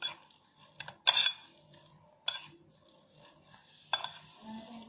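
Forks and a spoon clinking and scraping against a large bowl as noodles are mixed: a handful of sharp, ringing clinks at irregular intervals, with soft stirring and scraping between them.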